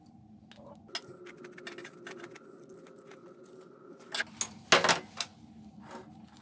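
Small metal clicks and clinks as a steel hose clamp and brass barb fitting are handled while a reinforced plastic gas hose is fitted onto a torch handle. The loudest part is a short, rough rustling scrape of handling about four and a half seconds in.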